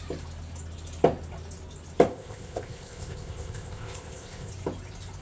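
Kitchen prep by hand: irregular sharp knocks and clinks from a knife on a cutting board and bowls being handled, two of them louder about a second and a half and two seconds in, over light splashing of water in a washing basin and a steady low hum.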